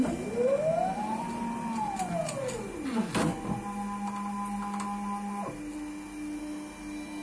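Desktop injection molding machine's electric drive running through a semi-automatic cycle. Its motor whine rises in pitch and falls back over about three seconds and ends in a sharp click. The machine then runs with a steady whine, which changes to a lower steady whine about five and a half seconds in and stops abruptly near the end.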